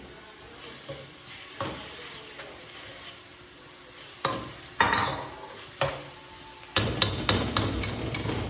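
Chopped tomatoes tipped into a steel pot of frying beef and onions over a faint sizzle, then a metal utensil stirring and scraping in the pot, knocking against its sides, with a quick run of knocks about six and a half seconds in.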